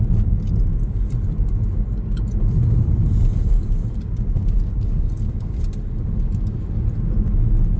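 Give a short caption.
Car road noise heard from inside the cabin while driving: a steady low rumble of tyres and engine.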